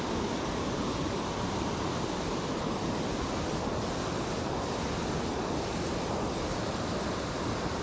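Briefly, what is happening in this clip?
Steady rush of a mountain trout stream's rapids and small cascades pouring over boulders.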